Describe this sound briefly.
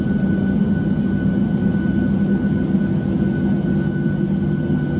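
Boeing 737-700's CFM56-7B jet engines at taxi power, heard inside the cabin: a steady low drone with a thin, steady whine above it.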